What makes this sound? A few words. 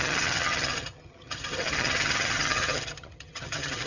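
quilting machine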